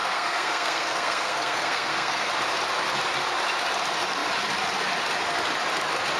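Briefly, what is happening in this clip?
Ace Trains O gauge model of a Southern Railway Schools class locomotive running on tinplate three-rail track: a steady, even metallic whir and rattle of the motor, gearing and wheels on the rails.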